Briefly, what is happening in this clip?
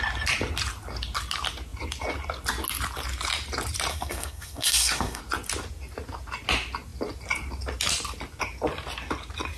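Close-miked chewing and mouth sounds of a person eating mussels, milkfish and rice by hand.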